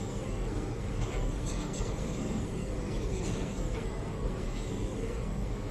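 Steady low hum and hiss of room noise, with a few faint clicks from a seated row machine's lever arms as it is pulled through repetitions.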